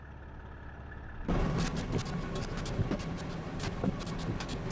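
Scoop shovel scraping up spilled granular fertilizer and tipping it onto the steel grate of a conveyor hopper, starting about one and a half seconds in: gritty scrapes and the rattle of granules, over the steady hum of a motor running.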